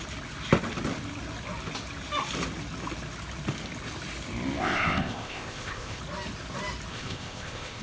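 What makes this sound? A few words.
outdoor ambience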